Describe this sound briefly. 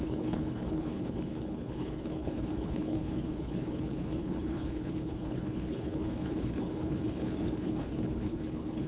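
Steady cabin noise inside a Boeing 737-400 in flight: the constant roar of its CFM56-3 turbofan engines and rushing airflow, with a steady low hum. Heard from a window seat beside the wing.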